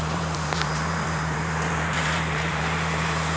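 Construction-site machinery running with a steady low hum, unchanging throughout, with a few faint ticks over it.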